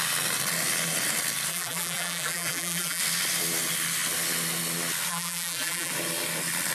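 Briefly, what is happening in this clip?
Pressure washer running steadily, its high-pressure water jet hissing against a log as it strips off the bark, over the steady hum of the machine's motor and pump.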